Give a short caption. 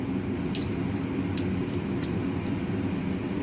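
Cauliflower florets being cut off the head with a small knife.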